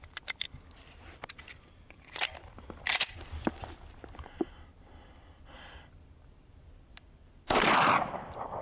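A few small clicks of a magazine being loaded and seated, then a single 9mm pistol shot about seven and a half seconds in, followed by a long trailing echo.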